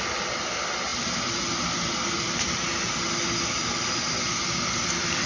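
Steady low hiss of room noise with a faint hum, broken by a few faint small ticks in the second half.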